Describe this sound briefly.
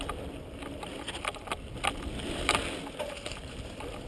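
Mountain bike descending a dirt trail, heard through an action camera's microphone: a steady rush of wind and tyre noise.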